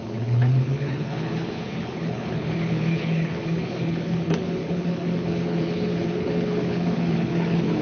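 A 4x4 truck's engine running steadily, heard from inside the cab, with a brief swell in engine sound about half a second in. A single sharp click comes a little past the middle.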